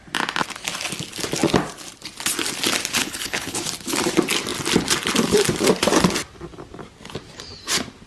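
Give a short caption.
Clear plastic shrink-wrap being torn and crinkled off a cardboard speaker box.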